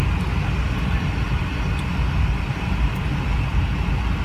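Steady low rumble of a car driving along a street, heard from inside the cabin.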